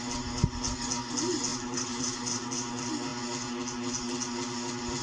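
Steady motor hum made of several even, unchanging tones, with one sharp click about half a second in.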